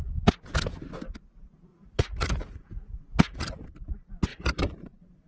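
A shot from a CZ 452 Varmint bolt-action rifle in .22 Magnum (.22 WMR), firing a Remington 40-grain round, among several sharp clicks and knocks.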